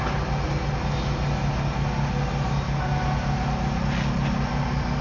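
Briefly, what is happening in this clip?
Wood lathe running steadily with an even low motor hum, while CA clear finish is wiped onto the spinning pen blank with a paper towel.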